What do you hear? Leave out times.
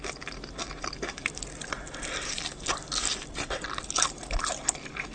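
A person biting into and chewing a crispy fried chicken drumstick close to the microphones: irregular runs of sharp crunches from the crackly batter coating, with chewing between bites.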